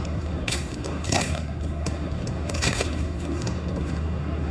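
A trading-card pack wrapper being torn open: three short, sharp crinkling rips about a second apart over a steady low hum.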